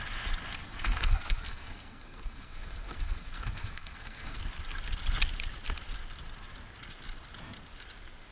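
Full-suspension downhill mountain bike descending a dry, rocky dirt trail at speed: tyres rumbling and crunching over dirt and stones, with the bike clattering and clicking over bumps. Wind buffets the camera's microphone.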